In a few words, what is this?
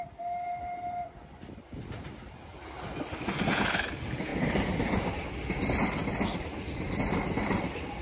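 train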